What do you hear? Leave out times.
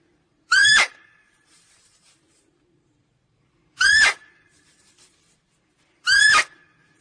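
Female muntjac (barking deer) calling.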